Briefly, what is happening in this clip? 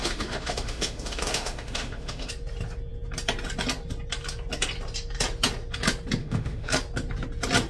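Crinkling and rustling of a foil coffee bag being handled and opened.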